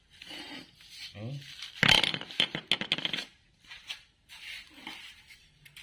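Welded steel swing-arm parts being handled on a concrete floor: metal clanking and scraping against metal and concrete, with the loudest cluster of knocks about two seconds in.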